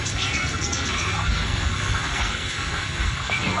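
Birds chirping faintly in the background, short downward-sloping chirps repeated every second or so, over a low background rumble.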